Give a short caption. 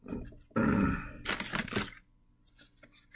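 Stiff cardboard Fleer baseball cards handled and slid against one another.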